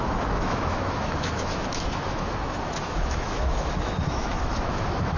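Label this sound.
footsteps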